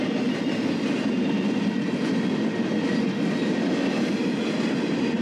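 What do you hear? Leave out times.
BNSF freight train rolling past at steady speed, its cars' wheels running on the rails in a loud, unbroken rumble.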